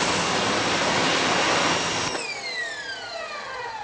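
Westinghouse ePX3000 electric pressure washer spraying through its 15-degree nozzle: the motor and pump run with a steady whine over the hiss of the water jet. About two seconds in the trigger is released, the spray stops and the motor winds down with a falling whine.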